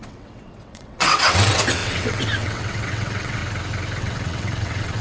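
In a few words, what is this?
taxi engine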